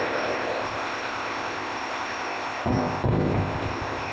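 Firework shells bursting in the distance: two low booms about a third of a second apart, roughly three seconds in, over a steady background rumble.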